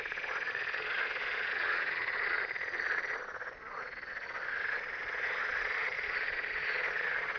Hundreds of frogs in a pond ribbit loudly at night. Zoom F4 recorder, Røde NTG2, Blimp and DeadWombat windshield.